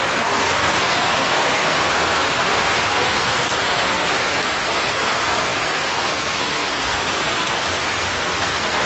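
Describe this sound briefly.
Steady rain falling on the leaves of a dense tree canopy, a constant hiss of many drops.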